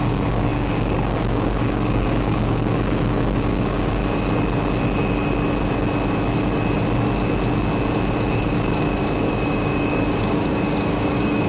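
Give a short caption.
Small helicopter's engine and rotor heard from inside the cockpit, a steady loud drone with a constant hum, during a descending approach into a confined clearing.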